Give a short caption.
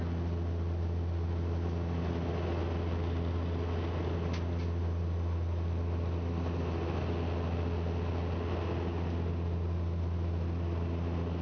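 Turboprop airliner in flight heard from inside the cabin: the propeller and engine give a loud, steady, deep drone with a few higher hum tones above it, over a constant rush of air.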